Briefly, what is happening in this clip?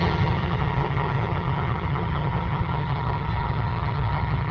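Diesel passenger train pulling away along the track, its engine and wheels giving a steady low rumble that slowly fades as it recedes.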